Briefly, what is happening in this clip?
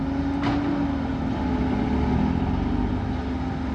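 Cat 320 excavator's diesel engine running under load with a steady drone, with scattered knocks and clatters as the bucket digs and dumps dirt and rocks into a dump truck's bed.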